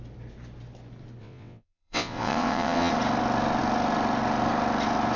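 Film projector running: a steady mechanical whirr that starts abruptly about two seconds in, after faint low room hum and a moment of silence.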